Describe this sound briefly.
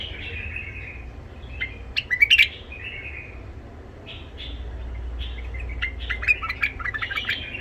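White-eared bulbul singing in short, repeated, rough-toned chirping phrases.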